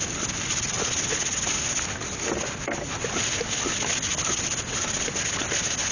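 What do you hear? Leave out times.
Cloth rubbing finishing oil into the hollows of a turned oak salt and pepper holder: a steady rubbing hiss, with a couple of short knocks.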